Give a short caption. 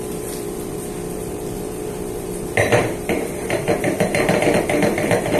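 Stemmed wine glass swirled with its foot on a wooden tabletop.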